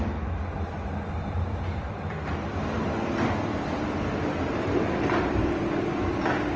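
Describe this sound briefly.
Robot vacuum cleaner running, a steady motor and brush whir.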